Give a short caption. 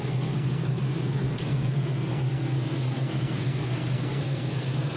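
Steady low rumble with hiss, a mechanical background noise that holds even throughout.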